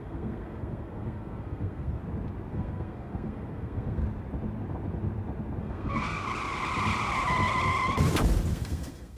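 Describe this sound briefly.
A car's engine rumbling and building in loudness.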